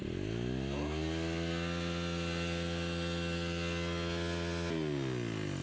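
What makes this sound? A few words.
motorcycle engine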